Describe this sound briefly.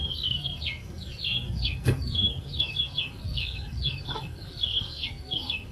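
Rapid high-pitched peeping.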